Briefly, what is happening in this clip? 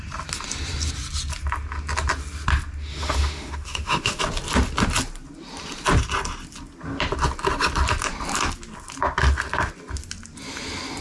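Kitchen knife cutting raw pork chops on a wooden chopping board: irregular clicks and taps of the blade on the board, with scraping and the tearing of meat as bone and gristle are cut out.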